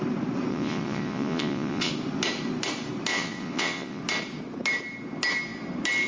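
Hand hammer striking a white-hot, fluxed billet of folded shear steel on an anvil, about two blows a second, each with a short metallic ring: the first forge-welding blows that join the folded steel into double shear steel. The blows start faint about a second in and grow louder from about two seconds in, over a steady low rumble.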